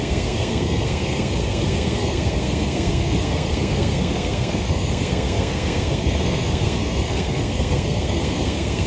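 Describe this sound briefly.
Waterfall: falling water rushing steadily, with no change in level and no separate splashes or other events.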